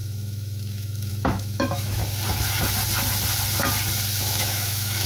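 Diced onion and garlic sizzling in a stainless steel saucepan while being stirred with a wooden spoon, with a couple of sharp knocks about one and a half seconds in. The sizzle grows louder from about two seconds in, over a steady low hum.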